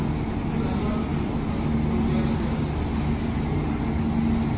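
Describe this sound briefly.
Steady low machinery hum, unchanging throughout, with a few faint clicks over it.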